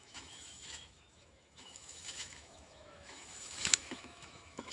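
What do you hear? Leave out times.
Fertilizer being hand-broadcast from a plastic bucket over dry tilled soil.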